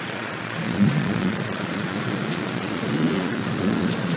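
Steady rain hissing, with a low rumble of thunder that swells about a second in and carries on.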